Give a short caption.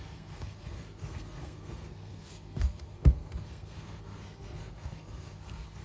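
Hands rubbing and rolling soft dough on a granite countertop, with a few dull knocks on the counter.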